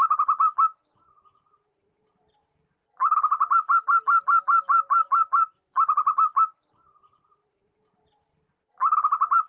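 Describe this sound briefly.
Female zebra dove (perkutut) calling to attract a male.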